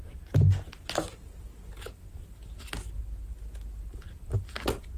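Tarot cards being handled, drawn from the deck and laid down: a soft low thump about half a second in, then scattered light clicks and taps.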